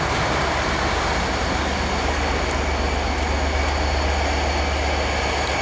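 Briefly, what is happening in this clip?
Two Class 57 diesel locomotives approaching, their two-stroke EMD engines making a steady drone that slowly grows louder.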